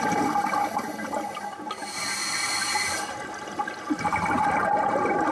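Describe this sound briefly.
Scuba diver's regulator breathing underwater.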